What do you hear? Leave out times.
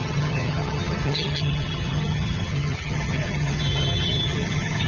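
Busy street traffic with auto-rickshaws and motorcycles running steadily.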